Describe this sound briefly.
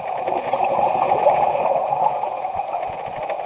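Underwater ambience.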